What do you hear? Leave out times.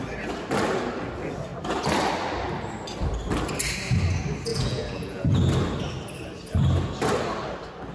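A squash rally.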